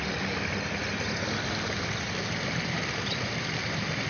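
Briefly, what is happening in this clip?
A distant small engine running.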